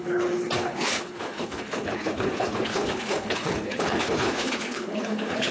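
A quick, irregular run of knocks and clicks, several a second, over a low steady hum.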